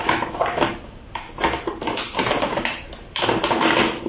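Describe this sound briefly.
Plastic snack packet crinkling.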